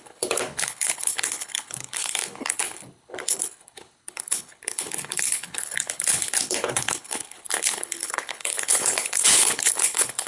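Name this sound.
plastic bag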